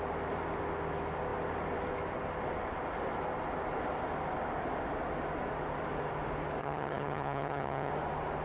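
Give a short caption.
Steady vehicle running noise, engine and road rumble with a constant low hum and no change in pitch.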